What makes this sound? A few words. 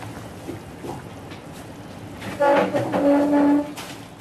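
voice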